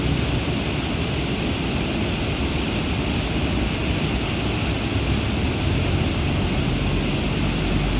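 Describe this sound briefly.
Swollen, muddy river in flood churning through rapids: a loud, steady rush of turbulent water.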